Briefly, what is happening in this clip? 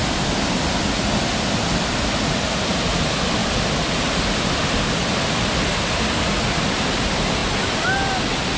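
Waterfall pouring steadily, a loud, even rush of falling water.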